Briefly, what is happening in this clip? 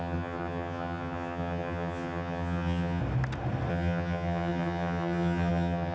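Low-floor electric trams running along street track, one passing close by.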